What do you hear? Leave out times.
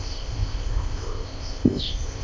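A bee buzzing as it forages on a sunflower head.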